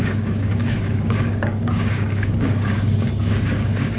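A hand mixing raw chicken thigh pieces with herbs and spices in a stainless steel bowl: irregular squelches and light scrapes against the steel. A steady low hum runs underneath.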